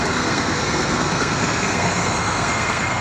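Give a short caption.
A truck-mounted well-drilling rig's engine running steadily, a constant mechanical drone with a faint high whine.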